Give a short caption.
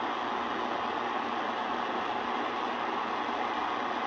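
Sangean ATS-909X2 shortwave receiver in AM mode giving out a steady static hiss through its speaker while it is tuned across empty frequencies near 5.1 MHz.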